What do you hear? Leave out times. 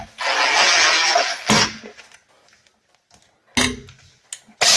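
Cordless drill driving a screw through a blind bracket into a window frame, running in short spurts.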